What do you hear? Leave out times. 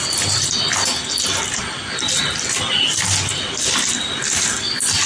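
A hand squishing and kneading chicken pieces in a wet marinade of sliced onion, spices, oil and lemon juice in a steel pot. Soft, irregular squelches, with a few light clicks of the hand or chicken against the pot.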